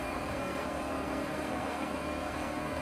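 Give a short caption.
Engine running steadily, a constant hum that holds one pitch.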